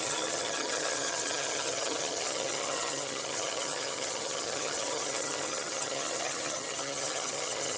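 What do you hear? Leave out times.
Small motor-driven milling spindle starting up and running steadily while its rotary cutter cuts the leaves of a seven-leaf clock pinion.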